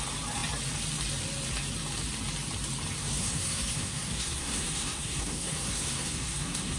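A whole pomfret frying in hot oil in a pan over a gas burner, a steady sizzle.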